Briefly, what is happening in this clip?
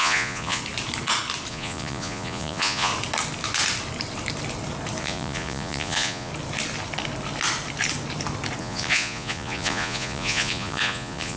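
Siberian huskies chewing raw chicken feet, with irregular sharp crunches as the bones are bitten through.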